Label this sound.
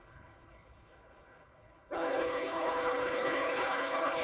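train horn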